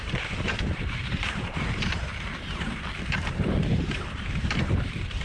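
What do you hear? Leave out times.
Wind buffeting the microphone, a deep rumbling rush, along with the swish and scrape of skis gliding and poles planting in packed snow.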